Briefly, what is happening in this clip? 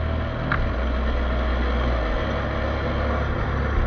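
Small off-road motorcycle riding along a dirt track, its engine running steadily with wind and rattle noise, heard through an action camera. There are a few sharp knocks through the ride.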